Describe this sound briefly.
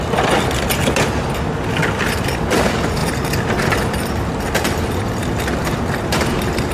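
San Diego Trolley light rail train approaching slowly on street-running track, with a steady low hum and a handful of sharp metallic clicks and clanks spread through.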